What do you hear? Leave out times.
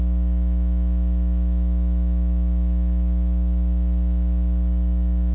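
Steady electrical mains hum: a strong low buzz with a row of fainter higher tones above it, unchanging throughout.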